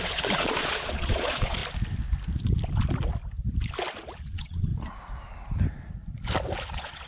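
Hooked redfish thrashing and splashing at the water's surface beside a kayak, in irregular bursts of splashes and knocks.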